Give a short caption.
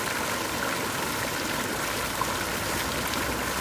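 Water fountain jets splashing steadily into the basin.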